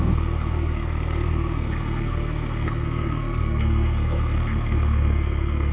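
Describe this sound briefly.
BMW K1200R Sport's inline-four engine through its stock exhaust.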